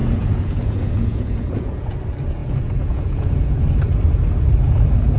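Steady low rumble of a car driving on a gravel road, heard from inside the cabin, with a few faint ticks.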